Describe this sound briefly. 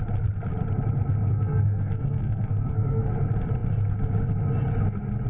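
Juiced RipCurrent S electric bike's hub motor humming steadily while riding, its sound carried straight into the camera through a rigid aluminum mount with no isolation.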